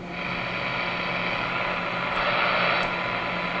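Receiver static hissing steadily from the Super Star SS-158FB4 CB radio's speaker, setting in about a third of a second in, with a faint steady test tone buried in the noise. It is a very weak modulated test signal that the receiver still picks up during a sensitivity check.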